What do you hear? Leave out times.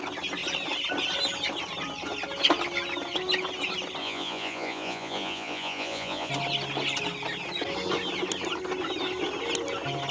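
A flock of six-week-old Dominant CZ crossbred pullets peeping and chirping continuously, many birds at once in a dense high-pitched chatter.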